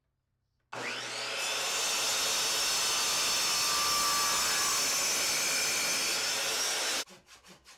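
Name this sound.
saw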